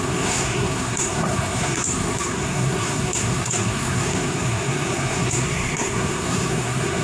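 Computer mouse clicking: a few short, faint clicks, several in pairs, over a faint room hiss.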